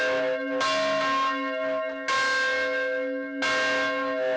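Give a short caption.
1817 church bell swinging in its white oak cradle, its clapper striking again and again in loose pairs, each stroke ringing on over the last.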